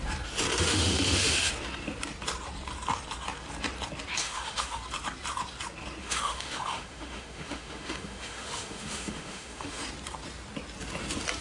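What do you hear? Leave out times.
Soft crunching and chewing of fluffy shaved ice, with a metal spoon scraping and digging into the ice mound.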